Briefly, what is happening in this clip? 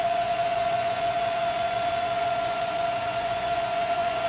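Dump trailer's electric hydraulic pump motor running with a steady whine while the bed is tipped to unload topsoil.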